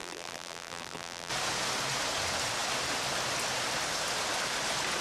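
Water running steadily through a Heath stack egg incubator: a continuous, even rush like light rain, with no breaks.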